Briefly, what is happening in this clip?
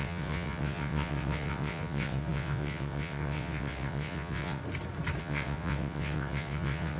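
Kenmore 80 Series top-loading washing machine agitating on its Heavy Duty wash: a steady low motor and transmission hum with frequent small clicks.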